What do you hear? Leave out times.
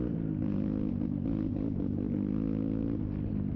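Dirt bike engine being ridden on and off the throttle, its pitch rising and falling constantly, with frequent knocks and rattles from the bike over rough ground.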